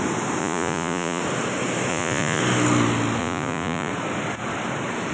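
Water rushing through a barrage gate in a steady, noisy torrent. A motorcycle engine hums past about one and a half to three and a half seconds in.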